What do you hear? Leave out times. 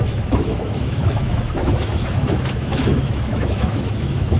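Small fishing boat in a choppy sea, with water slapping and occasional knocks.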